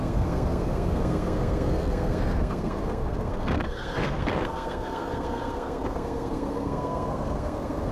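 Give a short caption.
Racing kart engine heard onboard at full throttle.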